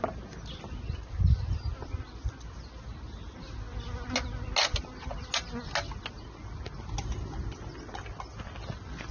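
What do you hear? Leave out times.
Metallic clicks and clacks of a .303 bolt-action rifle's bolt being worked as it is loaded.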